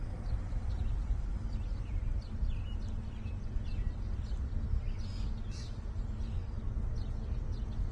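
Birds chirping in short, scattered calls over a low, steady rumble.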